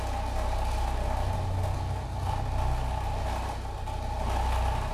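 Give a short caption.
Electroacoustic drone from a live sonic-arts piece.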